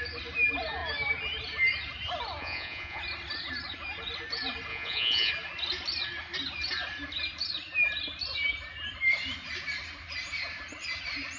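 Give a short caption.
A dense chorus of many birds chirping and calling at once. Under it, a low pulsed trill repeats several times and a few long falling whistles sound, over a faint steady low hum.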